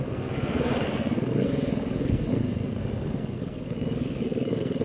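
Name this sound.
motorcycle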